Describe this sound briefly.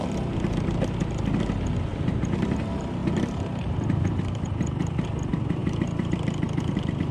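Classic Vespa scooter's two-stroke engine running steadily as it rides slowly in traffic.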